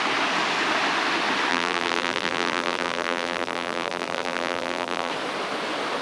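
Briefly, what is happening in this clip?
Creek water rushing steadily down a small rocky cascade, an even hiss of white water without a break.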